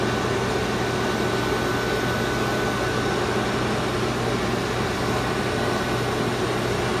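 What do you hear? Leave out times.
Robot vacuum-mops running their suction fans and drive motors in a steady whir as they start a cleaning run.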